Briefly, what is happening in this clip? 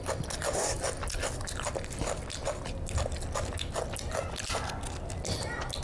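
Close-up eating sounds: chewing, with many irregular sharp crunches from crisp papad, mixed with mouthfuls of rice and curry.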